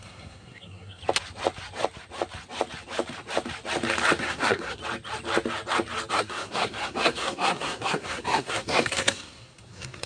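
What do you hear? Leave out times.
A hand saw cutting through a thick green bamboo culm in quick back-and-forth strokes, in three long bouts with short pauses between them.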